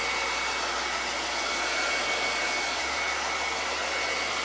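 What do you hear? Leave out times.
Handheld hair dryer switched on and blowing steadily over a freshly wiped wooden sign round to dry it, a steady rush of air with a faint high whine.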